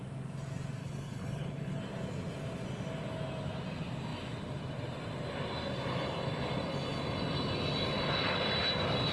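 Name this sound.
jet airliner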